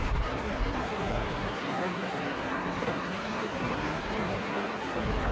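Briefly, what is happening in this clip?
River water rushing steadily over rocks below a dam, with gusts of wind buffeting the microphone.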